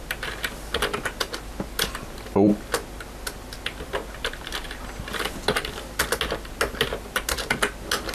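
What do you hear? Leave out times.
Computer keyboard typing.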